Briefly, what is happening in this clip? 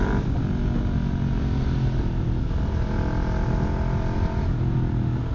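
Honda CBR250RR's parallel-twin engine breathing through a Leovince LV One exhaust with the dB killer fitted, heard from the rider's seat while riding. The exhaust note rises and falls with the throttle.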